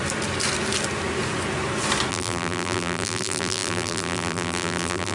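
Plastic bags rustling and crinkling in short bursts as wrapped frozen banana ice cream packets are handled and set into a freezer, over a steady low hum.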